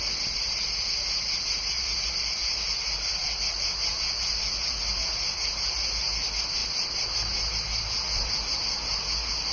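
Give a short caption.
Cicadas buzzing in a steady, dense, high-pitched chorus.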